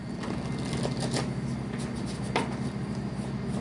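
A small deck of cards being shuffled by hand: soft, irregular flicks and clicks of the cards against each other, over a steady low hum.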